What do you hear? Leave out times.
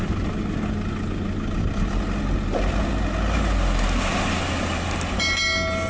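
Hino Dutro dump truck's diesel engine running steadily while its tipper bed is raised to dump soil.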